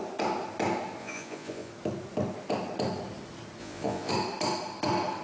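A small hammer (a machinist's 'persuader') giving about a dozen light, sharp taps in small groups, each with a brief metallic ring: the dividing head is being knocked a little at a time to bring its tilt into line.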